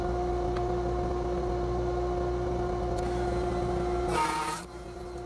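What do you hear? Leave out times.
Router in a router table running with a steady high whine, with a half-inch spiral upcut bit cutting box-joint fingers in wooden test pieces.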